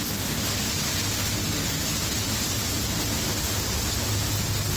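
Steady rain falling on a wet street as a heavy shower eases, heard as an even hiss. A low hum grows slightly toward the end.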